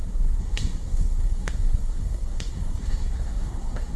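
Three finger snaps, evenly spaced a little under a second apart, over a steady low hum.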